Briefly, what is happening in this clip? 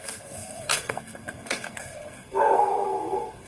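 Origami paper rustling and crackling as it is handled and creased by hand.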